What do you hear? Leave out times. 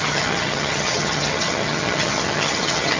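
Bone-in steak searing in a heavy skillet: a steady hiss of sizzling fat.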